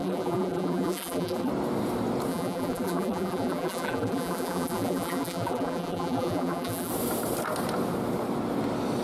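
Scattered light metallic clicks and knocks of steel rocker levers being shifted by hand as a rocker shaft is seated on a Cummins ISX diesel cylinder head, the sharpest knock near the end, over a steady background hum.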